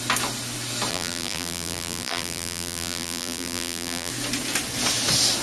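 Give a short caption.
Scattered small clicks and light knocks of hands working at a computer desk.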